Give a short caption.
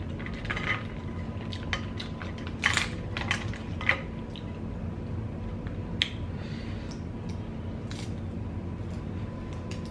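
Boiled Dungeness crab leg shells being cracked and picked apart by hand: irregular sharp cracks and clicks.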